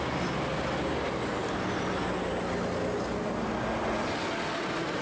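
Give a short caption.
Steady road traffic close by: cars, vans and a truck passing one after another, with tyre noise and engine hum that swell and fade as each goes by.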